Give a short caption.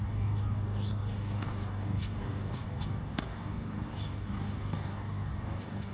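Tennis balls being struck and bouncing.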